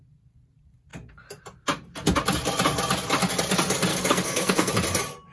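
Gottlieb Robo-War pinball machine booting with a Chicago Cubs MPU board in it: a few clicks, then about three seconds of dense, rapid mechanical clattering that cuts off suddenly. The calamity comes from the machine running on a board and ROMs meant for a different game.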